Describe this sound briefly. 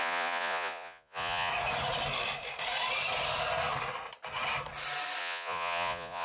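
Rough scraping and rubbing noise in a run of short clips, each cut off abruptly. Several grow louder before they stop.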